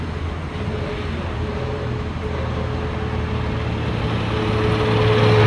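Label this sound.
car engine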